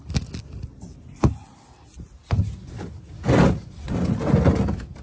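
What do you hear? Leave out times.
Handling noise under a truck at an oil change: clinks and knocks of a metal wrench and a plastic drain pan being moved.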